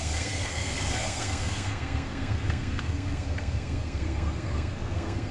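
Steady low rumble, with light pats as roti dough is slapped flat between the palms; a high hiss above it stops about two seconds in.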